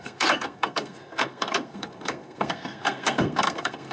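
Irregular metallic clicks and clinks, several a second, as washers and a nut are fitted by hand onto a bolt through a light's metal mounting bracket under a truck bumper; the first click, about half a second in, is the loudest.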